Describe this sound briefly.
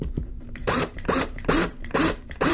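Power drill drilling into the metal post of a Hot Wheels diecast base, deepening the pilot hole.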